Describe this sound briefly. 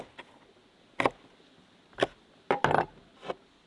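A run of sharp, irregular knocks of a knife chopping on a wooden cutting board.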